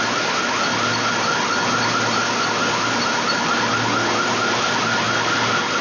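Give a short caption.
CNC drilling machine's spindle driving a twist drill through steel plate.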